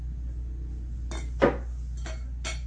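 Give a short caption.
A few light clicks and knocks of a slotted spatula against a ceramic plate and glass bowl as paste is scraped off onto chicken.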